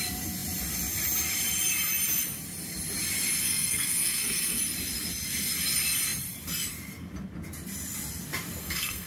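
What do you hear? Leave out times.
Class 66 diesel locomotive and its loaded freight wagons passing close by: a continuous heavy rolling rumble with steady high-pitched wheel squeal.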